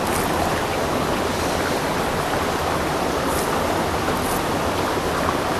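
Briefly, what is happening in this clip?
Brook water running steadily, an even rushing wash.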